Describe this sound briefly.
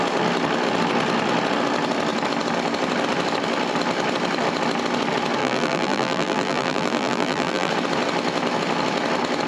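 A few scattered clicks and knocks from handling the Stanley petrol chainsaw.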